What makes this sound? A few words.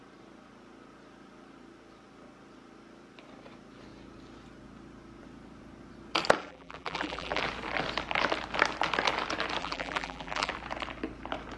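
ice in cup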